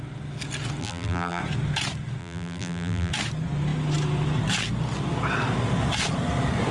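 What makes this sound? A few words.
pick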